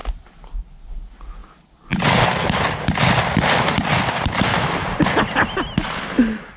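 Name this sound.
shotgun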